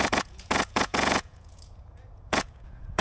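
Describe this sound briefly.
Airsoft guns firing.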